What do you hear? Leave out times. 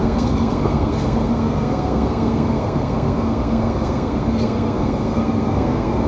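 Running noise heard inside a Class 710 electric multiple unit: a steady rumble of wheels on rail under a constant low hum, with a few faint clicks.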